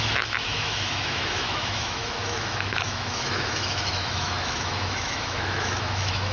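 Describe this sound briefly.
Diesel engine of a standing Metra commuter train idling, a low steady rumble that wavers slightly in strength.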